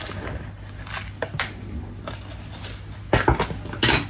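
A few short, light clicks and rustles of kitchen handling as a teaspoon of sumac is sprinkled over raw minced meat in a terracotta bowl. The sharpest click comes about three and a half seconds in.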